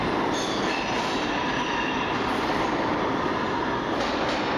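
R160A subway train pulling away down the tunnel: steady rumble of steel wheels on the rails in the underground station, with faint high tones over the running noise and a couple of clicks over rail joints about four seconds in.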